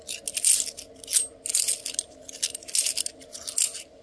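50p coins clinking and scraping against each other as they are handled and sorted, a handful of sharp clinks at irregular moments.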